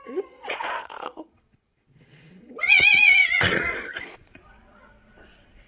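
An angry domestic cat yowling: a quiet drawn-out cry at the start, then a loud wavering yowl about three seconds in that breaks straight into a sharp hiss.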